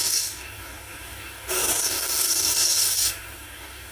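A freshly sharpened woodturning tool cutting a spinning wooden spindle on a Draper wood lathe, a hissing shaving sound in two passes, the second starting just under two seconds in and stopping near the end, over the lathe's steady motor hum. The edge is cutting cleanly, leaving the wood smooth.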